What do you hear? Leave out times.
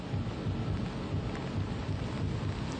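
Steady rain falling on an umbrella held over the microphone, an even noise with a low rumble underneath.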